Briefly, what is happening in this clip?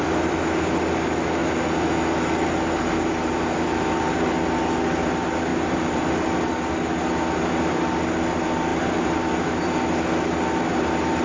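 Mazak IVS-200 CNC vertical turret lathe running under power: a steady machine hum with several fixed tones that holds level throughout.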